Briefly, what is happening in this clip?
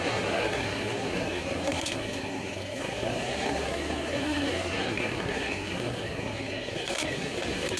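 Yamaha Grizzly 450 ATV's single-cylinder engine running on a dirt trail under changing throttle, its pitch stepping up and down.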